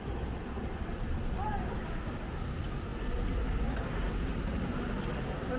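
Outdoor street ambience: a steady low rumble with faint voices of people around, a single click near the middle, and a man's voice saying 'Ja' at the very end.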